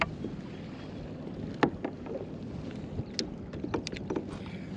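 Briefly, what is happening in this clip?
Noises of a kayak out on the water: a steady rushing haze with scattered small knocks and clicks from the hull and gear.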